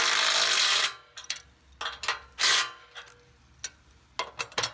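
Cordless impact driver hammering a nut and bolt tight on a steel bracket for about a second, then a second short burst a little before the middle. Scattered sharp clicks and clinks of metal follow.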